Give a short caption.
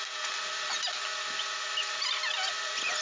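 Workshop sounds of barn-wood frame pieces being knocked and handled on a bench. A power drill runs in short spells.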